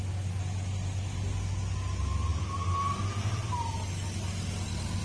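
Heavy truck's diesel engine running at low revs, a deep steady rumble, with a faint high whine over it that rises a little in the middle and dips about four seconds in.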